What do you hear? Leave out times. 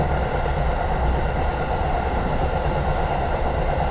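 Running noise heard inside an electric commuter train moving at speed.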